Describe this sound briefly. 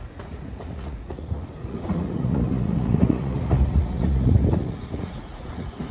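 Steam-hauled passenger train heard from a carriage window.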